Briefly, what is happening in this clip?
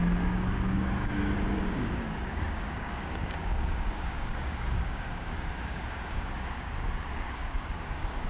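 Vehicle engines and road traffic, a loud, steady low rumble.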